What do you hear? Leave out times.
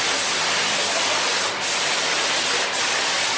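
Compressed-air gravity-feed spray gun hissing steadily as it sprays paint onto a motorcycle fuel tank.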